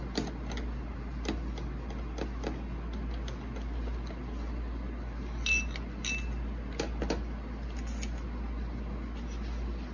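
Toy plastic kitchen pieces, a small frying pan, a toy sausage and a plate, being picked up and set down: a scattered series of light clicks and taps. Two of them, just past the middle, ring briefly, over a steady low hum.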